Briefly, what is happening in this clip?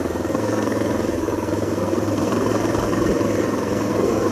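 Honda XR650L dual-sport motorcycle's air-cooled single-cylinder four-stroke engine running steadily as the bike is ridden over a rocky trail.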